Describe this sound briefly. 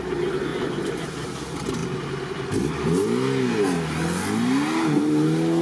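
Off-road 4x4's engine revving hard, its pitch swinging up and down in a couple of rev swells.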